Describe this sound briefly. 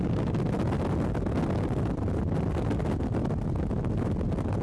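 Strong wind blowing across the camera microphone: a loud, steady, low rushing noise with no let-up.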